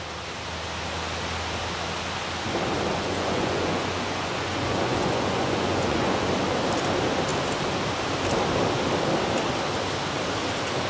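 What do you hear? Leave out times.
Steady rush of river water, with a few faint clicks.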